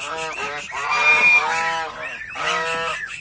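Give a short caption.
A flock of domestic geese honking over and over.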